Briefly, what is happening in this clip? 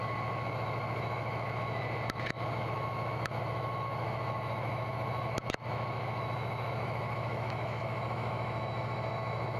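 EMD GP39-2 diesel-electric locomotive's turbocharged V12 engine working hard at high throttle, pulling a heavy freight train: a loud, steady drone.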